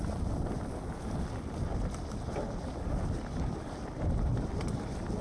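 Wind buffeting an action camera's microphone while a mountain bike rolls along a trail, giving a steady low rumble with heavier jolts about four seconds in and again near the end.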